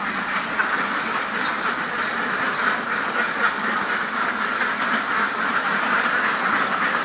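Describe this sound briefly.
A large flock of domestic laying ducks quacking all at once, many overlapping calls running together into a continuous din.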